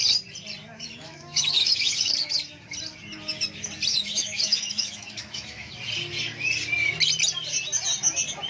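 A crowd of caged lovebirds chattering: dense, shrill chirps and squawks overlapping in clusters, with short arched chirps running through.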